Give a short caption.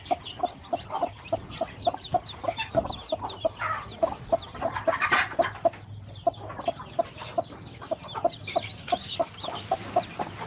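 Broody hen clucking in a rapid, steady run of low clucks while sitting on her nest.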